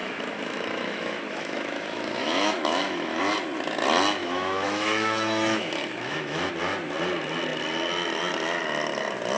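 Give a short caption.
Extreme Flight Extra NG 91" RC aerobatic plane with a GP 76 engine flying overhead.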